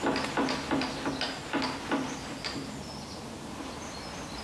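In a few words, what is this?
wood lathe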